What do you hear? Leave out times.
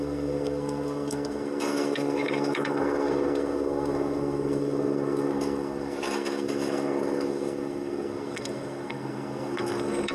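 A steady engine-like drone with several even overtones runs throughout, slowly getting quieter. Over it come scattered sharp metallic clicks and taps as a screwdriver works in the jets of a two-barrel carburettor body.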